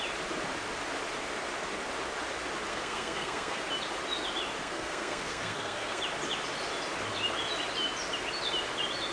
La passerelle toute neuve en aluminium qui permet aux piétons de traverser le Sierroz, seules les fauvettes chantent encore en cette saison.